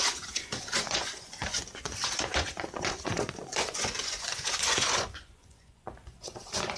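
Paper instruction leaflet rustling and crinkling as it is unfolded and handled, with scattered small clicks; it briefly falls quiet just past the middle.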